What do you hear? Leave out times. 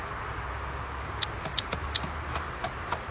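Steady low outdoor rumble.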